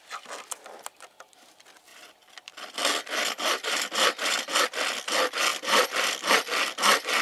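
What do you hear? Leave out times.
Homemade wooden frame saw cutting through a branch with quick, even back-and-forth strokes. It saws in two bouts.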